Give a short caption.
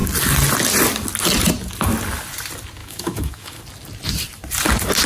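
Glossy slime being squeezed and kneaded by hand, with crackling, squelching pops as trapped air is pressed out.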